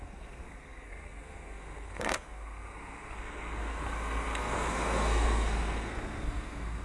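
Handling noise on a small camera: a low rumble, one sharp knock about one and a half seconds in, then a rush of noise that swells and fades around the middle.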